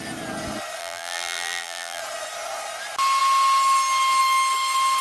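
A table saw running while a thin strip of wood is ripped, its tone wavering slightly under the cut. About two and a half seconds in it switches abruptly to a louder router in a router table, running with a steady high whine.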